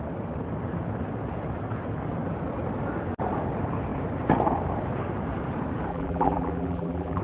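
Tennis ball struck by rackets twice in a rally, about two seconds apart, sharp hits over a steady background hum.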